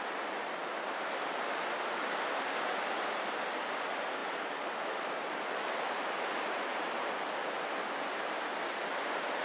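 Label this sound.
ocean surf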